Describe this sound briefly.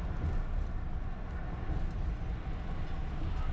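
Car driving along a city street, heard from inside the cabin.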